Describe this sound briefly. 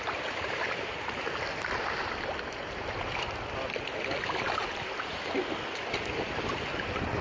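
Shallow sea water lapping and splashing, with wind: a steady rushing noise flecked with many small splashes.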